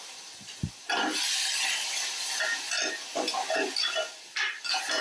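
Sliced mushrooms sautéing in hot olive oil in a pan on the stove. A burst of sizzling starts about half a second in, followed by repeated clinks and scrapes of a utensil stirring them in the pan.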